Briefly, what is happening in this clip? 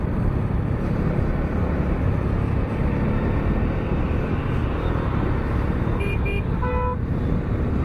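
Bajaj Dominar 400 motorcycle riding in traffic: a steady rumble of wind and engine on the bike-mounted camera's microphone.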